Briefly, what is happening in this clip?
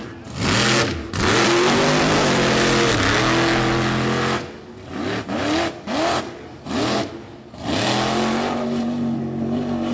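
Mega truck's supercharged alcohol-burning engine revving hard in repeated short throttle bursts.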